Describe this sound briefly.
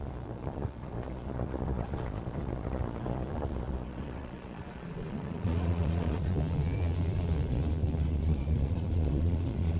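Moving passenger train running, with wind buffeting the microphone, heard from an open coach door.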